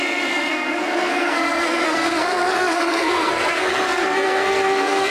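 Several radio-controlled tunnel-hull model race boats running together, their small engines giving a high whine in several pitches at once. The pitches waver up and down as the boats race.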